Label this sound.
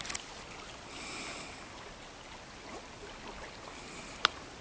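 river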